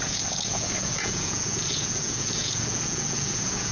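A small knife slicing shallots held in the hand: a few soft, crisp cuts at irregular intervals. A steady high-pitched hum runs behind.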